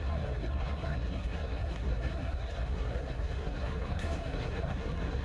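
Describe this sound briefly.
Diesel-hauled freight train passing close by: a steady, heavy rumble of locomotive engines and wheels on the rails.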